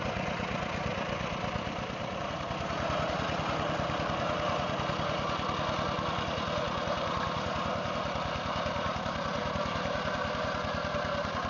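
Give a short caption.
Single-cylinder diesel engine of a two-wheel hand tractor running steadily under load, pulling a cage-wheel harrow through a paddy field, with a fast, even chugging.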